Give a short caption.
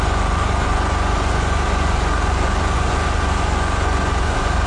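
A steady, low machine hum, engine-like, with a faint steady whine above it.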